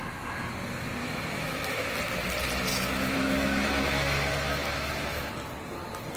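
A vehicle passing by: a low engine hum and a rush of noise swell, peak about three and a half seconds in, then fade away.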